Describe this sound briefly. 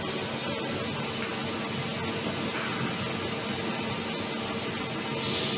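CNC machining center running.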